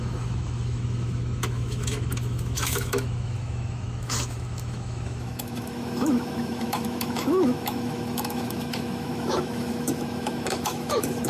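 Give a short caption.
Scattered clicks and light metallic clinks of copper refrigerant tubing and fittings being handled around a refrigerator compressor, over a steady low hum.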